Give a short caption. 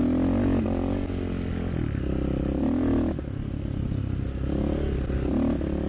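Enduro motorcycle engine running steadily.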